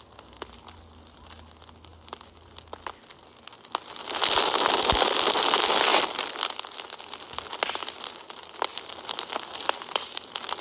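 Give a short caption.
Wood fire crackling: irregular sharp pops and snaps over a faint hiss.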